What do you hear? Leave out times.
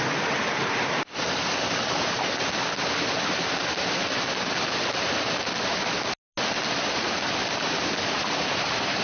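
Muddy floodwater from heavy rain rushing across a road in a steady torrent, like a river in spate.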